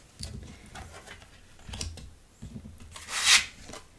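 Oracle cards being handled on a table: light taps and papery rustles, with a louder sliding swish about three and a half seconds in as a card is drawn from the deck.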